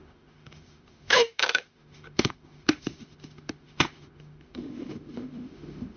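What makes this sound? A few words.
pop tube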